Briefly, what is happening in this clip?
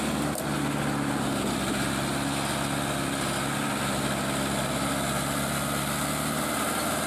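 Diesel engine of a hydra mobile crane running steadily.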